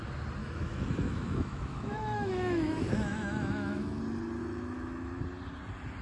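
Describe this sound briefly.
Road traffic: cars driving past on a multi-lane road, a steady rush of tyres and engines that rises and falls as vehicles go by.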